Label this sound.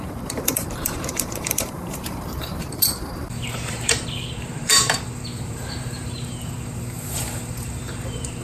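ratchet wrench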